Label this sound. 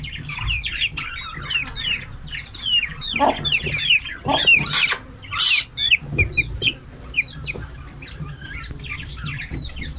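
chicken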